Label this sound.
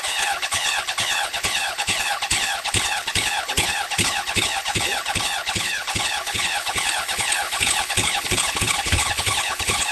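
motorcycle engine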